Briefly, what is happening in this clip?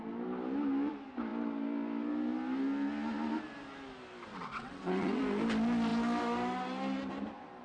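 Honda Civic rally car's engine revving hard, the revs climbing and dropping again and again through gear changes and tight corners. It comes in several separate passes with abrupt breaks between them.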